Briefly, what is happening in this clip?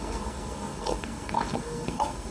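Close-miked chewing of food, with scattered short wet mouth clicks.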